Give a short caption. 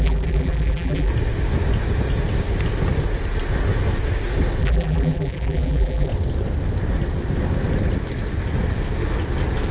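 Wind buffeting the microphone of a GoPro Hero 8 carried on a moving e-bike: a steady low rumble, with faint light ticks and rattles over it.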